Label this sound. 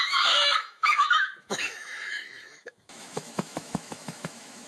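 dog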